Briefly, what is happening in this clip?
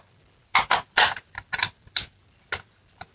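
Plastic casing of a Sony ICF-304 portable radio being handled.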